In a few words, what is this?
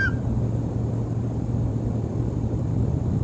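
ambient rumble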